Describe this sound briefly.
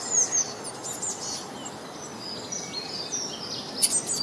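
Small garden birds chirping and twittering in many quick, high calls over a steady outdoor background hiss.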